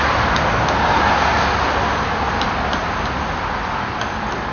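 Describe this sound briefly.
Pileated woodpecker pecking at a black walnut limb.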